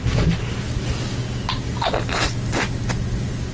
ink writing
Writing on paper with a dip pen. Misc ink bottle sounds and paper shuffling.